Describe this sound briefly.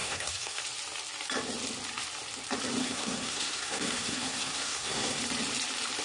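Chopped onions frying in hot mustard oil in a kadhai, a steady sizzle.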